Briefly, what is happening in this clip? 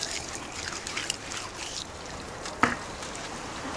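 Raw whole fish handled wetly in the hands: squelching and rubbing of slippery skin, with a few sharper wet smacks.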